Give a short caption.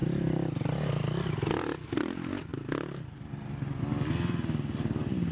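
Dirt bike engine revving up and falling off again and again as the bike is ridden hard over jumps and bends. A few sharp knocks are scattered through it.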